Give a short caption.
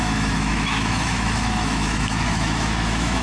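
Caterpillar 320D hydraulic excavator's diesel engine running under working load.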